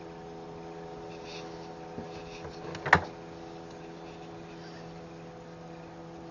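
Fishing tackle being handled in a small boat: a few light clicks, then one sharp knock about three seconds in, over a steady low hum.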